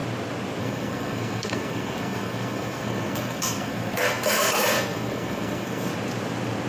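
Kitchen clatter of dishes and utensils being handled: a few light knocks, then a louder burst of rattling about four seconds in. Under it runs the steady hum of a kitchen exhaust fan.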